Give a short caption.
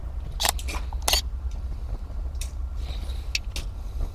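Hand-held camera and light rig being handled close to the microphone.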